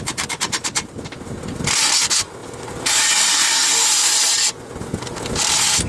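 A socket ratchet clicking rapidly and evenly for about a second, then a cordless power ratchet running in three bursts, the middle one about a second and a half long, as bolts are backed out of the underside of an engine.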